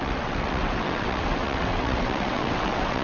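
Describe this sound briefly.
Steady hiss of small waves washing on a beach.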